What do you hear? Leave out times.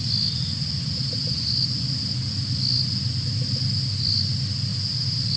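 Crickets calling.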